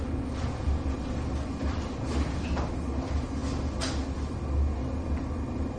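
A steady low rumble of room noise, with a few faint, short scratches of chalk writing on a blackboard.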